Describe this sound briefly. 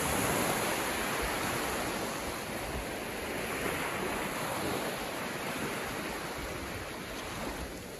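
Small, calm ocean waves breaking and washing up a sandy beach: a continuous wash of surf that swells and ebbs with each wave.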